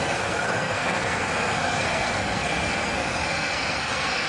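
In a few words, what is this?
jet engine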